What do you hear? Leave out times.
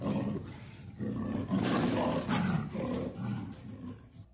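Cheetah vocalising.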